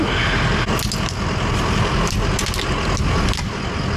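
Scattered sharp metallic clicks and clinks as a pool pole is handled and worked on, over a steady low background rumble.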